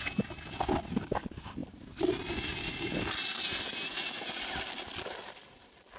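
Small tyres of a homemade three-wheeler rolling and crunching over loose gravel, with scattered small knocks and a thin wavering whine from the machine. It fades near the end.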